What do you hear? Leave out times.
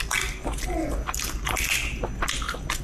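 Eggshell cracking and crackling as boiled eggs are peeled by hand: many small, sharp snaps, with a denser crunchy patch late on.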